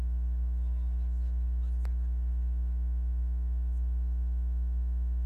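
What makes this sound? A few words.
mains hum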